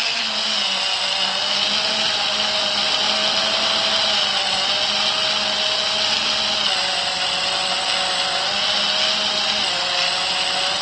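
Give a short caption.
FPV quadcopter's brushless motors and propellers whining, heard from the camera on board the quad; the pitch wavers up and down together as the throttle changes.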